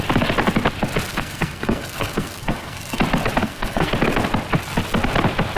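Rapid, irregular clatter of horses' hooves, many sharp knocks overlapping.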